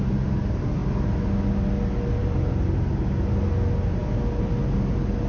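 Steady machinery noise of a ship's engine room: a constant low hum with a few steady tones over it.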